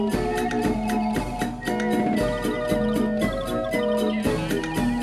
neoscenes: solid-state hurdy-gurdy